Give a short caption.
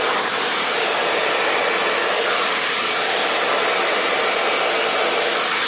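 Handheld hair dryer with a diffuser attachment blowing steadily, drying curly hair.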